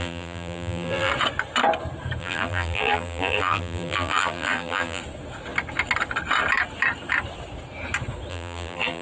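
Metal tools and parts clinking and knocking against each other: a run of irregular sharp clinks that starts about one and a half seconds in and thins out near the end.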